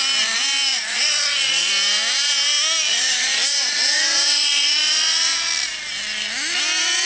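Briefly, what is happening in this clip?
Small nitro engines of two radio-controlled model cars running at high pitch, revving up and down constantly as the cars are driven, the two engine notes overlapping.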